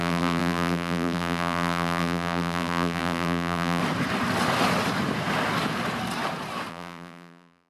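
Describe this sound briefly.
Sea water rushing and splashing along the hull of a moving boat, with wind buffeting the microphone.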